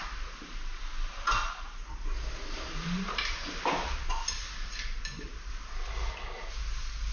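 A few light clicks and knocks of tools and metal engine parts being handled during cam-timing work, over a low steady hum.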